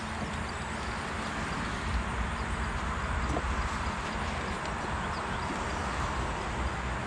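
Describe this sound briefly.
Steady hum of honeybees around an opened hive.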